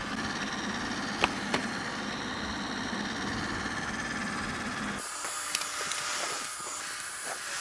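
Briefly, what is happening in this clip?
Robot vacuum cleaner running across a wooden floor: a steady whir from its fan and spinning side brush, with scattered small clicks.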